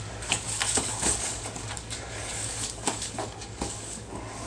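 Hands turning and patting pieces of turtle meat in flour in a plastic tub: soft rustling with a few scattered light taps, over a steady low hum.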